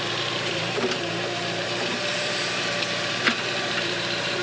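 JCB backhoe loader's diesel engine running steadily under load as the backhoe arm digs, heard from the operator's cab, with a sharp knock about three and a half seconds in.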